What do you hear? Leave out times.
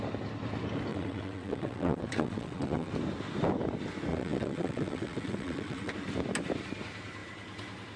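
A 1971 Chevevelle's engine idling steadily.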